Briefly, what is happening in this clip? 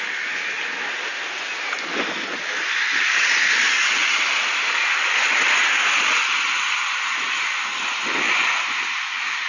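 Wind blowing.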